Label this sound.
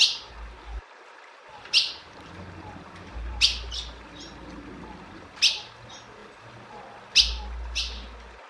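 ultramarine grosbeak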